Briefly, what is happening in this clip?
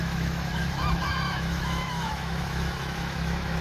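Small engine of a walk-behind garden tiller running steadily under load as its tines churn through the soil.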